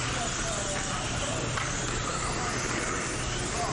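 Kyosho Mini-Z 1:28-scale electric RC cars with 2500Kv motors running laps on a foam-tile track, heard as a steady noise with faint voices in the hall.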